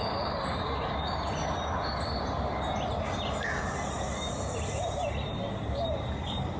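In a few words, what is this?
birds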